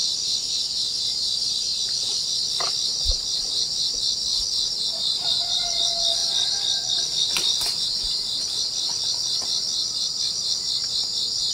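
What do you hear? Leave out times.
Insects trill in a steady high-pitched chorus.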